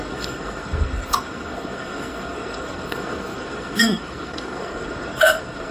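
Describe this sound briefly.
A woman's genuine, involuntary hiccups.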